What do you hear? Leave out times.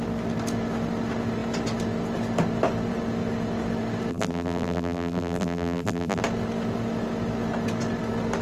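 A steady electrical hum in the room, with scattered light clicks and taps from a screwdriver and screws on a TV's plastic back cover as it is being unscrewed.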